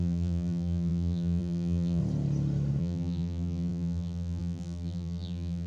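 A steady low mechanical hum, like an engine running at a distance, with faint short high chirps scattered over it.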